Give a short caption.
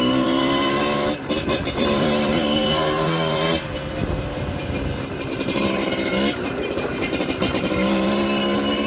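Small trail motorcycle engine being ridden, revving up and easing off again and again.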